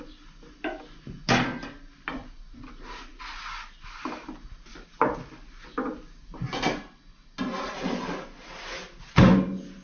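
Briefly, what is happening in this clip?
Long, thin wooden rolling pin rolling out flatbread dough on a round wooden board, with irregular wooden knocks and rubbing as it clacks against the board.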